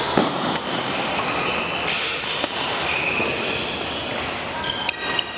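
Busy sports hall during badminton play: short sneaker squeaks on the wooden court floor and a few sharp clicks of racket hitting shuttlecock, one just before the end as a rally starts.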